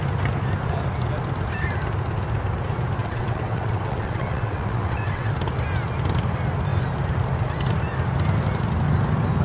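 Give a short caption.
Birds calling in short, scattered chirps over a steady low outdoor rumble that slowly grows louder.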